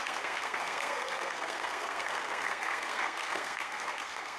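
Applause from a crowd, many hands clapping steadily.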